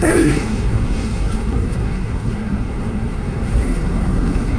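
Steady low background rumble of outdoor noise, with one short, loud, sharp sound about a third of half a second in.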